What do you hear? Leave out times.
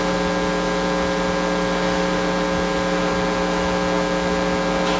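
Steady electrical mains hum, several fixed tones over a faint hiss.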